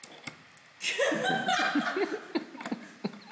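Laughter, starting about half a second in and lasting about two seconds. A few light clicks from a hand-held wheel can opener being worked on a tin can come before and after it.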